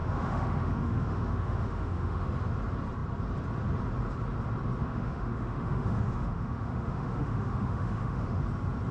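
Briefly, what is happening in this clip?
Steady low rumble of a car driving, engine and tyre noise.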